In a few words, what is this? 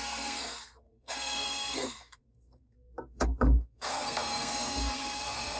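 electric screwdriver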